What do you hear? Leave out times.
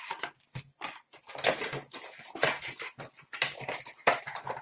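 Rustling and crinkling of paper, plastic wrap and packs of hockey cards, in quick irregular scratches and crackles, as an opened box of card packs is unpacked by hand.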